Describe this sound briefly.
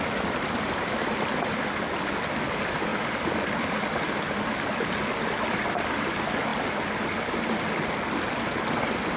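A shallow stream flowing steadily over rocks.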